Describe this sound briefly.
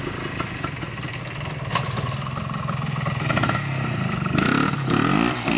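Vintage trial motorcycle engine running at low speed under load as the bike picks its way over rough ground.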